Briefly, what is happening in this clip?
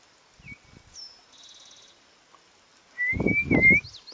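Songbirds in a pine tree.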